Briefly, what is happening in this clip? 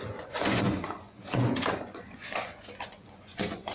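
Puppies scrambling over each other in a plastic tub, their claws scratching and clicking on the plastic and rustling the newspaper bedding in irregular bursts.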